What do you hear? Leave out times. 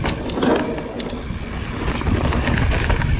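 Marin Alpine Trail XR mountain bike ridden down a bike-park trail: a steady rumble of tyres over the ground, with frequent irregular rattles and clacks from the bike.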